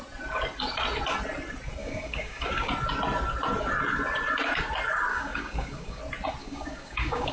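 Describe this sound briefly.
Computer keyboard keys clicking in an irregular run as code is typed.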